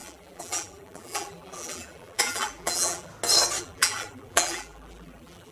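Roasted semolina being scraped out of a metal pan onto a steel plate: a run of about eight sharp metal scrapes and clinks, loudest in the middle.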